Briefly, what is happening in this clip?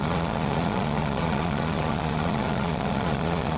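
Hotpoint washing machines on a spin-only cycle, drums spinning at high speed, up to 1200 rpm: a steady hum of motors and drums.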